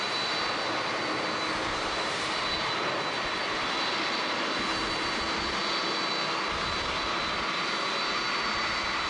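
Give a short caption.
Boeing 737-800 airliners' twin jet engines at takeoff power, a loud steady rush with a thin high whine on top.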